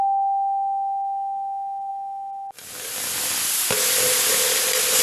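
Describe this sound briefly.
A doorbell chime.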